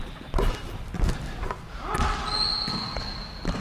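Basketball bouncing on a hardwood gym floor: one sharp bounce about half a second in, then a few softer knocks spread out over the rest. A thin high squeal holds through the second half.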